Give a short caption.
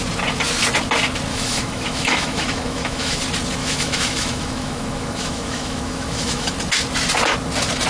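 Scattered clicks, taps and knocks of plastic and foam parts being handled while assembling a foam RC jet, over a steady low hum.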